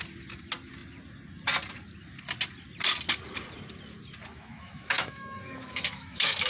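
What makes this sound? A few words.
climbing frame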